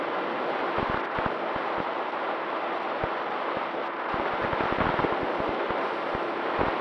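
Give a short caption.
Wind rushing over the onboard camera's microphone on a Volantex Ranger 1600 RC plane in flight, with the steady hum of its electric motor and propeller underneath.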